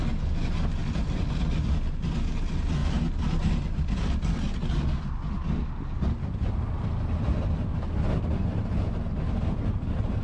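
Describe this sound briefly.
A motorboat's engine running under power as the hull rams through sheet ice, the ice crunching and cracking against the hull.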